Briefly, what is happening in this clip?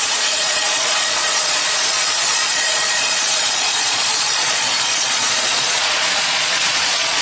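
Wimmer band sawmill cutting lengthwise through a squared log: a steady hiss of the blade in the wood with faint thin whining tones.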